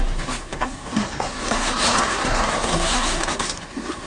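Soft rustling and scraping of cardboard packaging with a few faint knocks as hands work a glass aquarium out of its box.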